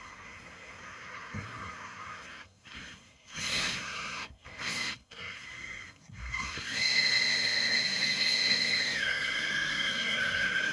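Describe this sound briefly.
Electric motors of scale RC crawler trucks whining in stop-and-start bursts as they are driven through deep snow, the pitch rising and falling with the throttle.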